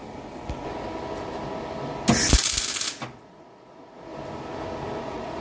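Welding arc crackling in one short burst of about a second near the middle, over a faint steady workshop background.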